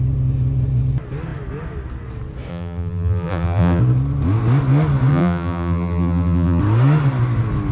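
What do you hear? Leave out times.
Snowmobile engine under hard throttle in deep powder, revving up and down over and over.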